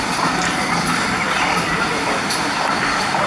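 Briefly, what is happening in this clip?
Railway train moving slowly: a steady rumble with scattered clicks and clanks from the wheels and rails.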